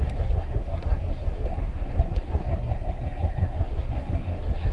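Fishing boat's engine running steadily, a low, even throb. A couple of faint clinks of spoons on plates.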